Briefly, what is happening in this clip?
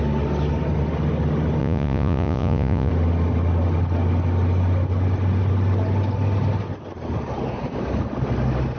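Engine and road noise heard from inside a moving vehicle.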